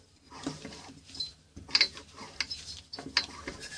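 26cc four-stroke overhead-valve string-trimmer engine turned over by hand, its valve train and internals working with irregular mechanical clicks and clacks, the loudest about two seconds in and again about three and a half seconds in.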